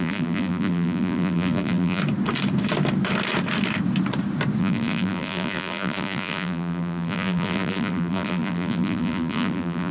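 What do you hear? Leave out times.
Irregular crinkling and crackling of a plastic dog-food bag as a seven-week-old miniature schnauzer puppy noses and chews at it, in clusters with short lulls, over a steady low hum.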